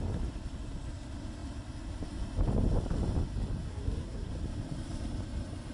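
Lone Star Geyser, a cone geyser, erupting: a steady rush of water and steam jetting from its cone, with wind buffeting the microphone in gusts, the strongest about two and a half seconds in.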